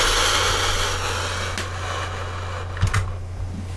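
Fostex TH610 headphones being handled and hung on a headphone stand: a rustling that fades over the first two seconds, a sharp click a little before two seconds in, and a couple of light knocks about three seconds in as they settle on the stand.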